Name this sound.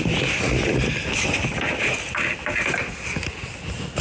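rustling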